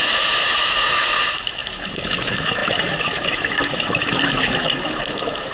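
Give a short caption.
Scuba regulator breathing heard underwater.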